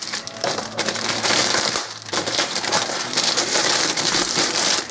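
Clear plastic bags crinkling and rustling as grey plastic model-kit sprues are handled and pulled out of them, with a sharp click about two seconds in.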